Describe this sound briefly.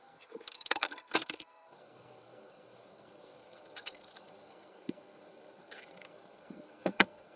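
Handling noise of hard 3D-printed plastic airframe parts being fitted together.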